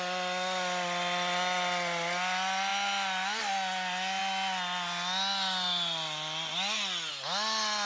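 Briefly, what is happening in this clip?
Husqvarna 560 XP two-stroke chainsaw at full throttle, cutting a felling notch into a standing tree trunk. Its pitch holds steady under load, with brief dips a few times.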